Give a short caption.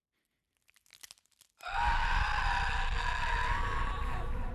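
Sudden horror jump-scare blast.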